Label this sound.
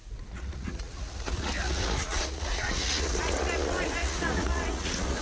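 wind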